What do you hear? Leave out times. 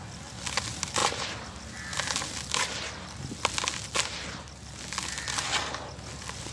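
Handfuls of dry, gritty dirt being scooped up and poured back into a plastic tub: a hiss of falling grains with irregular sharp crunches and clicks of grit.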